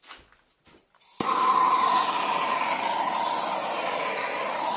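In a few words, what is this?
gas torch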